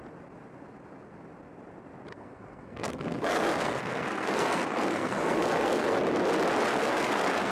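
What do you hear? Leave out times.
Wind blasting over a helmet-mounted camera's microphone: gusts at the open aircraft door.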